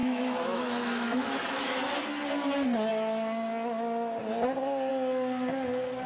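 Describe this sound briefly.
Rally car engines running at high revs through a corner, the pitch stepping with gear changes, with tyres squealing. The sound cuts abruptly a couple of times.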